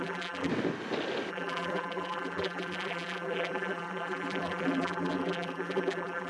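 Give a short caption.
Road traffic passing on a busy street, a steady engine-and-tyre noise that swells now and then.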